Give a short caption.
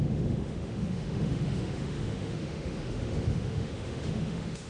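Thunder from a nearly continuous lightning storm, rumbling and swelling in several long waves.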